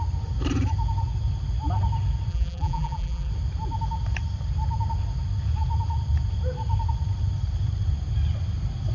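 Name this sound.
bird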